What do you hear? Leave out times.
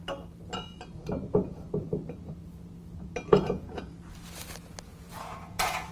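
Steel hitch pin and snow-plow interceptor mount clinking and rattling against a 2-inch receiver hitch as the pin is worked through, with several short metallic clinks, a few sharper knocks and a couple of brief scrapes.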